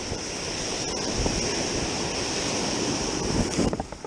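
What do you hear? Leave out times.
Ocean surf washing up a sandy beach, a steady rush of breaking waves, with wind buffeting the microphone in low thumps.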